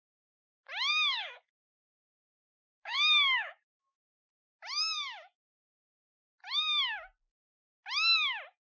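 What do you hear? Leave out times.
A newborn kitten, a day old, meowing over and over to call its mother.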